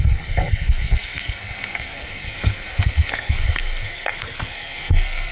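Muffled underwater sound picked up by a GoPro in its waterproof housing: low thumps and rushes of water as the camera moves through the sea, with faint scattered clicks. The strongest thumps come just after the start and again about four and a half seconds in.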